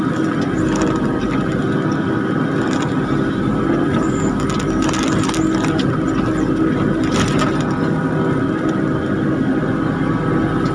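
Kubota KX91-3 mini excavator's three-cylinder diesel engine running steadily as its grapple works a pile of rubberwood logs, heard from the operator's seat, with a few short knocks about halfway through.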